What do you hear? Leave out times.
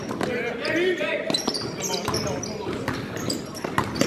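Live basketball play on a hardwood court: the ball bouncing with sharp knocks, sneakers squeaking in short high chirps, and players' voices calling out.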